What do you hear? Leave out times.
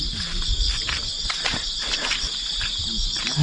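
A steady chorus of insects chirring, a high pulsing buzz, with faint distant voices underneath.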